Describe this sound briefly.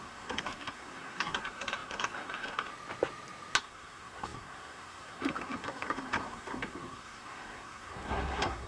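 Metal lathe: light metallic clicks and knocks as a part is fitted and tightened in the chuck.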